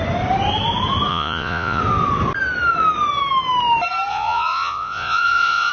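Fire engine siren wailing, its pitch sliding up and down. It breaks off suddenly twice and comes back at a different pitch.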